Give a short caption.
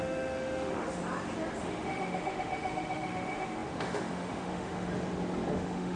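SMRT C151 train car with the steady hum of its onboard equipment.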